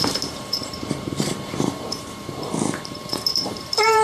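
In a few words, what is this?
cat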